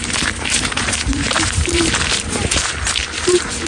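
Footsteps on a packed dirt-and-gravel walking trail, a walker's steady pace of short scuffing steps.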